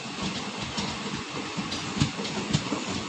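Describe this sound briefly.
Passenger train coach wheels clattering on the track, heard from an open coach door: a steady rumble broken by frequent, irregular sharp clicks.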